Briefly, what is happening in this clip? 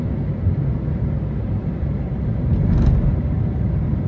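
A car driving on the road: a steady low rumble of engine and tyre noise, with a few light knocks.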